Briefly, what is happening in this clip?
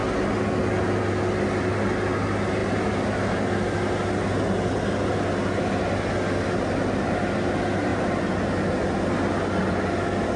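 Heavy diesel engines of earth-moving machinery working under load.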